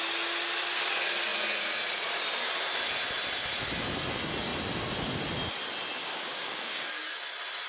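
Electric metal-cutting chop saw running at full speed with a steady high whine, its blade cutting down through square steel tube.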